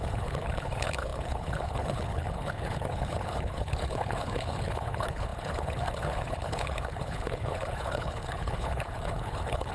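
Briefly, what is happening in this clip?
Steady wind rush and low rumble on the microphone of a handlebar-mounted camera on a moving road bike.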